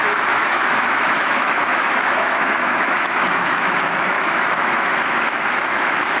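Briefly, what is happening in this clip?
Audience applause, breaking out at once and going on steadily.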